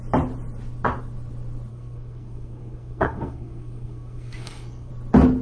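Four sharp knocks or taps at uneven intervals, the last, near the end, the loudest with a short ring after it, over a steady low hum.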